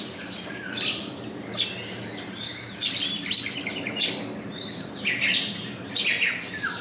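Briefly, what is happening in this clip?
Several wild birds chirping and calling, short notes and quick whistled glides, over a steady low background hum.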